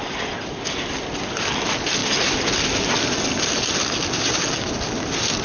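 Dry fallen leaves crackling and rustling under a mountain bike's tyres as it rolls closer over a leaf-covered track, growing a little louder about two seconds in.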